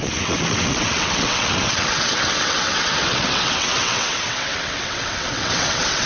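Ocean surf washing up a sandy beach: a steady rush of breaking waves that swells in quickly at the start.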